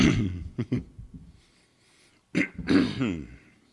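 A man clearing his throat twice, once at the start and again about two and a half seconds in.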